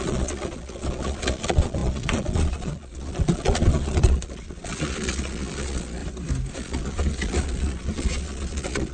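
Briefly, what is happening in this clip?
Foil heart balloons crinkling, rustling and squeaking as they are squashed and rubbed against each other and the car's interior, in irregular bursts.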